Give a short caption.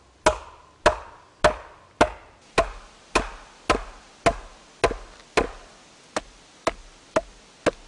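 A hatchet blade being driven into a birch round by a birch log used as a mallet.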